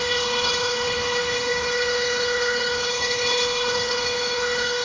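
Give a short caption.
Black & Decker 20-volt cordless Dustbuster hand vacuum switched on, its motor spinning up within a moment to a steady high whine over a rush of air. It runs on without a break while it vacuums grit and small pebbles off a vehicle's rubber floor mat.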